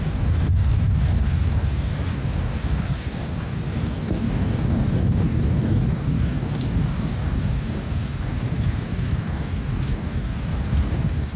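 Rolling thunder rumbling over steady rain, swelling about a second in and again around five to six seconds in.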